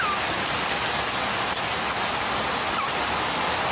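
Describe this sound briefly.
Steady rain hiss, with three short, soft whistled notes from a male northern bobwhite quail, each sliding downward in pitch: the bird's quiet "blup" calls.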